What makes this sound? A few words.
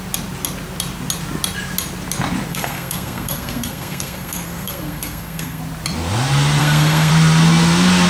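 motor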